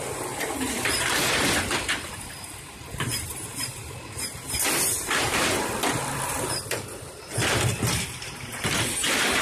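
Automated side-loading garbage truck emptying a wheeled trash cart with its hydraulic grabber arm: the engine and hydraulics run steadily under several loud bursts of noise as the cart is lifted, dumped into the hopper and set back down.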